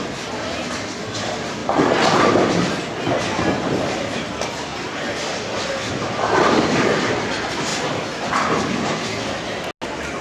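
Bowling alley noise: a rolling rumble of balls and lane machinery, swelling twice, with people talking in the background.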